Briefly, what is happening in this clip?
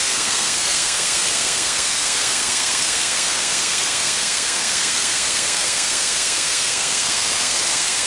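Loud, steady static hiss like white noise, strongest in the high end and unchanging throughout. It buries the soundtrack, so none of the speech seen in the picture comes through.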